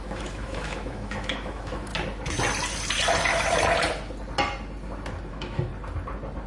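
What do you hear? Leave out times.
Salad being prepared by hand: lettuce and rocket leaves torn and dropped into a bowl with scattered clicks and rustles, and a plastic salad bag crinkled.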